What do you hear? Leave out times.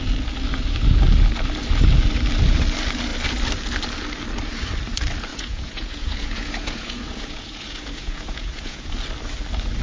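Mountain bike ridden along a dirt cross-country trail: uneven low rumble of wind and rough ground on the camera's microphone, with a few sharp knocks as the bike goes over bumps.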